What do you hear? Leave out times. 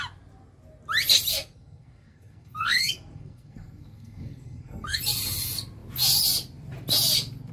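Baby macaque screaming in distress at being left alone by its mother: about eight shrill calls, the first three rising squeals, the later ones harsher and louder screams coming closer together.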